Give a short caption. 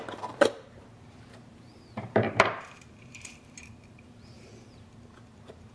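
Hand tools and small parts being handled on a wooden workbench.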